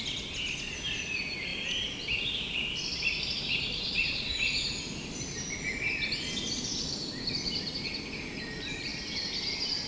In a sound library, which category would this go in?
Soundscapes > Nature